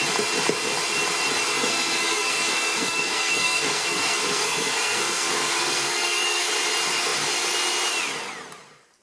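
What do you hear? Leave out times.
Electric hand mixer beating egg whites in a plastic bowl.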